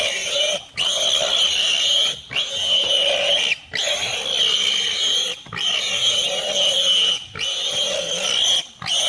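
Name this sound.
warthog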